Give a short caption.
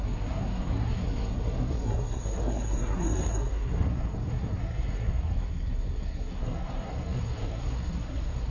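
Car driving in city traffic: steady low engine and road rumble.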